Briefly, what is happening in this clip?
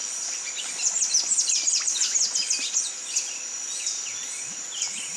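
Outdoor wildlife ambience: a steady high-pitched insect drone.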